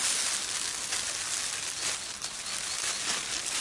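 Rustling and crinkling of a thin plastic bag and a plastic glove as dug-up dandelion roots and soil are put into the bag, with small scratchy rustles running throughout.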